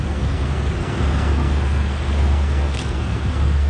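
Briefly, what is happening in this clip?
Onboard road noise from a moving motorcycle.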